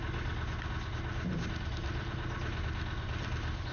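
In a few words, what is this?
engine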